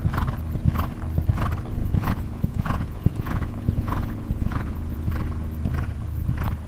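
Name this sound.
horse hooves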